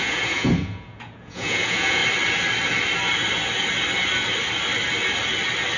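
Steady hiss of a hose jet clearing a clogged air-conditioner drain line. About half a second in it cuts off with a thump and comes back under a second later.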